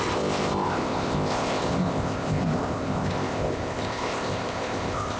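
Small waves breaking and washing up onto a sandy beach: a steady wash of surf.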